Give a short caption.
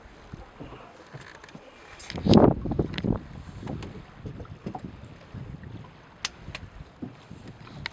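Wind and sea around a small open boat.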